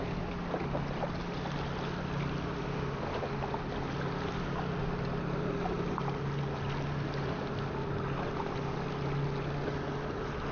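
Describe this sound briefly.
Twin Yamaha outboard motors on a center-console boat running steadily at cruising speed, an even hum.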